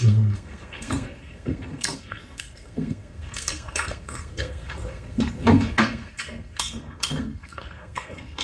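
Eating at a table: metal spoons clinking and scraping against bowls and a metal tray in irregular taps, with wet chewing and slurping of saucy tteokbokki.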